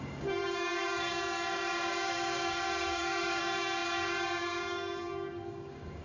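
0 series Shinkansen horn sounding one long, steady blast of about five seconds as the train departs.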